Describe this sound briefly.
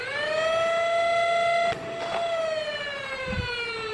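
Flywheel motors of a battery-powered BlasterCore afterburner on a Nerf Longstrike whining.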